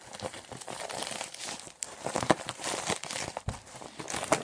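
Plastic mailer bag crinkling and rustling as it is handled, in a rapid, irregular run of crackles.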